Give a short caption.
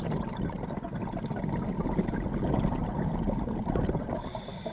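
Scuba diver breathing through a regulator underwater.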